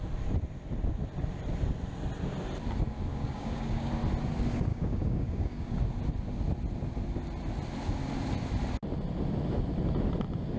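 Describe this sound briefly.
Gale-force wind buffeting the microphone over rushing waves, spray and the boat's wake, with a small boat's Evinrude outboard motor running underneath.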